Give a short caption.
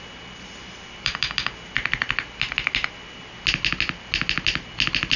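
Typing on an MW65 mechanical keyboard with Halu Halo switches lubed with Krytox 205g0, a polycarbonate plate, a PCB modded with anti-static PE foam and two layers of masking tape, and Akko low-profile ASA keycaps.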